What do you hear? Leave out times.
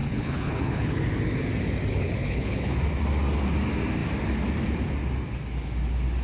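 City street traffic: motor vehicles running and passing.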